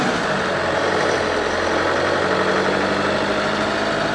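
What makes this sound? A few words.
camper van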